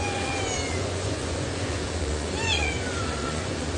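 Kitten meowing twice: thin, high cries that fall in pitch, the first at the start and the second about two and a half seconds in, over a steady low rumble.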